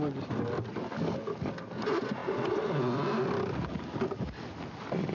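Men's voices talking, with one drawn-out call held for a second or so about midway.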